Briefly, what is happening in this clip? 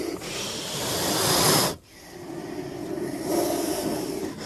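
Snake hissing in a repeating cycle.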